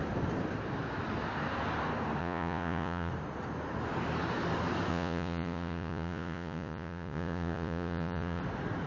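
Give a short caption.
Wind rushing over the microphone of a moving motorcycle, with the low hum of a Suzuki Smash 115's small four-stroke single-cylinder engine underneath. The engine's pitch steps up and down as the throttle changes.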